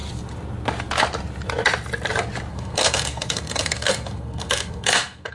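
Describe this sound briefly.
Hard plastic toy fruit and vegetable pieces clicking and knocking together as they are handled.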